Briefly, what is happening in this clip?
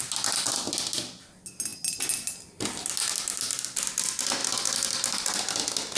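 Long fingernails tapping and scratching fast on Christmas decorations, among them a white candlestick, in quick runs of clicks broken by several brief pauses.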